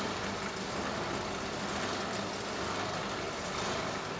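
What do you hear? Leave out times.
Continuous biomass carbonization furnace machinery running: a steady, even mechanical hum with a constant hiss over it, no pauses or distinct knocks.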